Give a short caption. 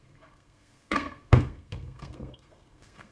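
A copper printing plate being scrubbed with a white paste and wet down in a tray, with water sounds and a few knocks against the tray.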